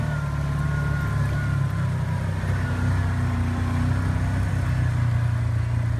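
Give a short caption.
Side-by-side UTV engine running under way, heard from on board.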